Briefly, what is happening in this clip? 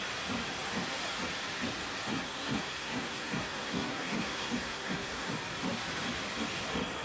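Steam tank locomotive Gothenburg letting off a loud, steady hiss of steam.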